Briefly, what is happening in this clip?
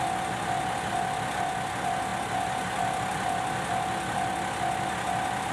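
JR West KiHa 120 diesel railcar departing: a level-crossing warning bell rings in a steady repeating tone throughout.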